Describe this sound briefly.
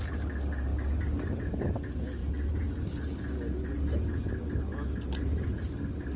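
A fishing boat's engine running steadily under way, a deep hum with a fast, even clatter over it, and a few short sharp clicks from handling on deck.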